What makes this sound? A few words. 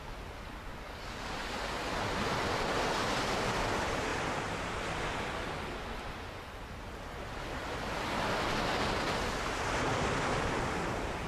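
ocean waves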